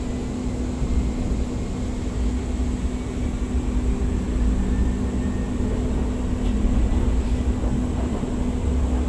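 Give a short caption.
Interior running noise of a Siemens S200 light rail car in motion.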